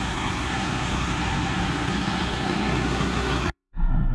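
An engine running steadily. Near the end there is a sudden cut to the Volvo 4400 wheel loader's diesel engine running, heard from inside the cab, with a heavier, lower hum.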